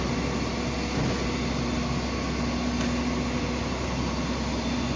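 A vehicle engine idling steadily with a constant hum, and two short knocks about a second apart near the start.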